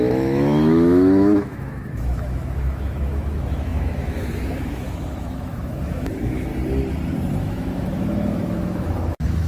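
Yamaha motorcycle accelerating away, its engine note rising steadily for nearly two seconds and then cutting off suddenly. A Ford Mustang GT's V8 follows with a low, steady rumble as it rolls slowly past.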